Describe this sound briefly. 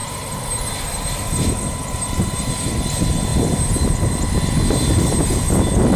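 Bell 206B Jet Ranger helicopter running on the ground with its rotor turning: a continuous rotor and turboshaft engine noise with a steady high turbine whine.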